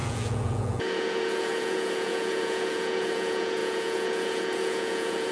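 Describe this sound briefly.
Compressed-air paint spray gun hissing in bursts, with short breaks as the trigger is released, over the steady drone of the spray booth's fan.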